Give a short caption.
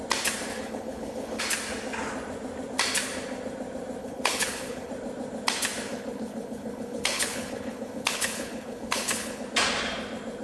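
Pneumatic nail gun firing into wooden boards.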